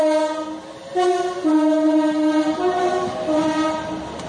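Passenger train's two-tone horn sounded as a run of alternating high and low notes. About four and a half seconds in, it cuts off suddenly to the noise of a train running past.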